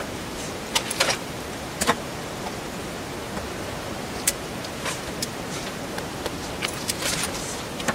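Small, sharp clicks and taps of a steel spring bar tool and spring bars against a plastic watch case as a resin strap is seated in the lugs, with light handling noise. The clicks are scattered and irregular, the last ones near the end.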